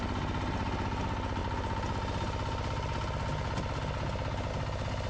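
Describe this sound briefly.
Walk-behind power tiller's engine running steadily under load while ploughing dry soil.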